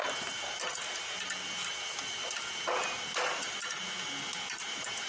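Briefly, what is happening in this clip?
Irregular metallic clicks, taps and clinks of hand tools and fittings being worked around the turbocharger of a Ford Ranger 2.2 diesel engine.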